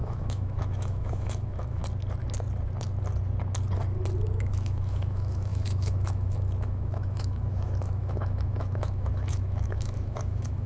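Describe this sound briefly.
Close-miked eating: biting and chewing curried mutton off the bone with fingers and rice, many small sharp clicks and crunches in no set rhythm. A steady low hum runs underneath.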